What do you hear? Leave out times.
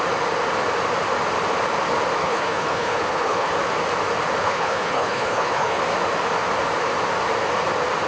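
Steady rushing hiss on an Airbus A330 flight deck at cruise: the noise of air streaming past the cockpit windscreen and nose at high speed, even and unchanging.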